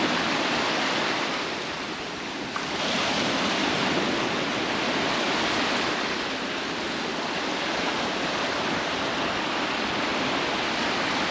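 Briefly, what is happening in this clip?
Sea surf washing on a beach: a steady rushing hiss that eases briefly a few times before swelling again.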